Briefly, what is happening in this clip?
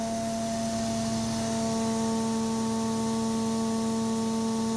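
Hammer-mill crusher running steadily, grinding PS balls to powder: a constant hum with several overtones over a steady hiss.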